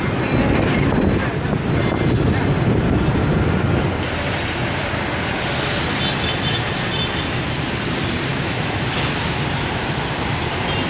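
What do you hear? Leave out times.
Busy city street traffic: a steady mix of motorbike and car engines passing.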